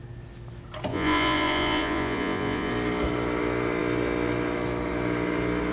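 Rocket Appartamento espresso machine's vibratory pump switching on about half a second in, with a brief hiss as it starts, then a steady buzzing hum as the espresso shot pulls.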